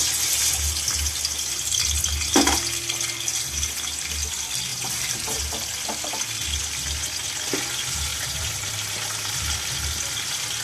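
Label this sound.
frying meat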